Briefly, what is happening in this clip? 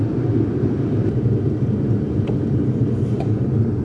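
Steady low roar of a forge and shop machinery running.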